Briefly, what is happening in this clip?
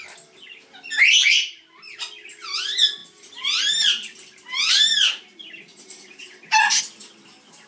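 Red-headed amazon parrot squawking loudly over and over in short, sharp calls that swoop up and down in pitch.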